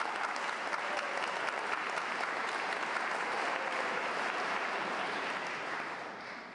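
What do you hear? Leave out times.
Audience applause.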